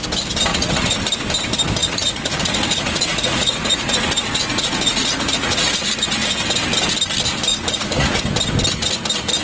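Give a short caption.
Caterpillar 320D2 hydraulic excavator's diesel engine running steadily, with a fast, even clatter throughout.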